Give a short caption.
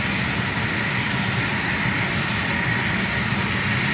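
A-10C Thunderbolt II's twin TF34 turbofan engines running steadily, a high whine over an even roar.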